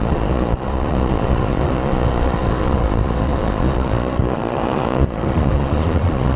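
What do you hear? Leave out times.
Yamaha 250 dual-sport motorcycle's single-cylinder engine running at a steady cruising speed, with a steady tone, under heavy wind noise on the microphone.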